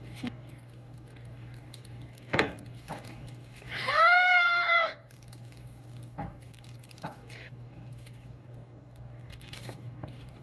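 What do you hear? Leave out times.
A serving spoon knocks a few times against a non-stick pot as roasted vegetables and a baked block of feta are tipped in, giving scattered clunks.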